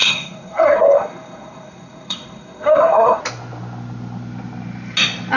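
A dog barking a few short times in the house, around half a second in and again about two and a half seconds in. A low steady hum starts about halfway through and runs on.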